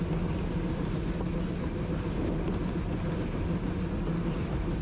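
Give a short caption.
Narrow-gauge train running steadily along the line, heard from the locomotive cab: a loud, unbroken drone of running noise.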